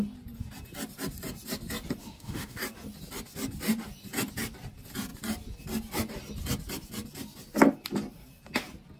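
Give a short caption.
A knife blade shaving the fibrous husk off a young green coconut in quick, irregular scraping strokes.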